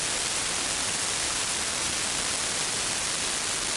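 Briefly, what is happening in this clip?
Steady, loud, even hiss of air rushing over the microphone of an onboard camera mounted under the wing of an 800 mm Airfield T-28 Trojan electric RC plane in flight; no motor tone stands out from the hiss.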